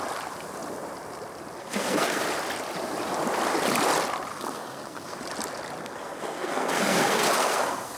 Partida la Olla, Altea, Alicante, Espagne - Altea - Province d'Alicante - Espagne Plage de Olla
Altea - Province d'Alicante - Espagne
Plage de Olla
Ambiance - vagues sur les galets
ZOOM F3 + AKG C451B